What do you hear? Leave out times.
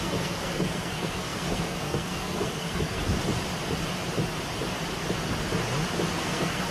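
Hurricane wind gusting against the microphone in a low, rumbling buffet, over the steady hiss of heavy rain.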